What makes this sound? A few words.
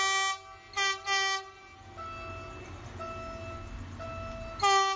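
train horn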